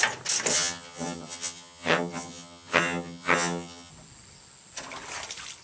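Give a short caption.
Footsteps and knocks on a hollow wooden boat deck.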